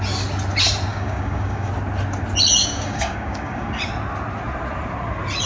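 Sulphur-crested cockatoos giving short, high-pitched squawks: a few brief calls, the loudest about two and a half seconds in and another near the end.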